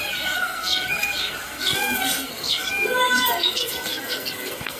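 Small birds chirping over and over, with short squirts of a cow's milk hitting a steel pail as it is milked by hand, about two or three a second.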